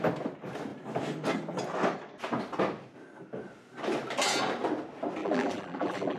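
Rummaging through cardboard boxes on a storage shelf: an uneven run of knocks, scrapes and rustles, with a louder rustle about halfway through.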